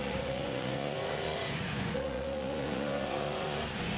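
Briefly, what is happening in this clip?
1969 Camaro Z/28's 302 small-block V8 heard from inside the car while driving.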